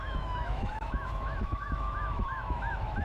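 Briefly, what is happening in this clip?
Several emergency-vehicle sirens sounding at once, their slow rising and falling wails overlapping.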